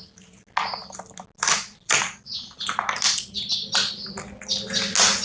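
A plastic snack wrapper crinkling faintly in irregular crackles as a baby macaque paws at it, the sharpest crackle about four and a half seconds in.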